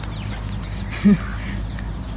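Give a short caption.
A hen clucking softly a few times, with chicks nearby, over a steady low rumble.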